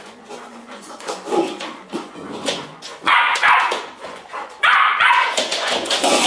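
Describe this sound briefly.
Bouvier des Flandres dogs, a nine-week-old puppy and its mother, barking at each other in play.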